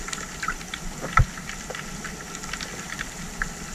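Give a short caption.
Muffled underwater sound picked up by a submerged camera.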